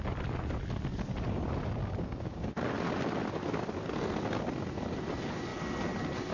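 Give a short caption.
Heavy wind buffeting the microphone aboard a boat on open water, with the rush of water and the boat's running noise underneath.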